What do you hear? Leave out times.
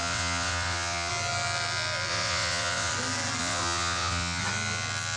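Electric hair clipper running with a steady buzz as it is pushed through hair close to the scalp.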